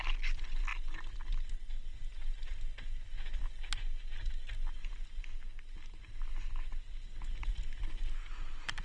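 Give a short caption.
Mountain bike descending a dry, loose dirt trail: tyres crunching and skidding over loose soil and stones, with frequent sharp rattles and knocks from the bike over bumps. A steady low rumble runs underneath.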